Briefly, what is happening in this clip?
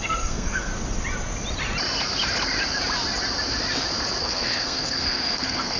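Forest ambience: a steady high insect drone under many short, repeated bird chirps.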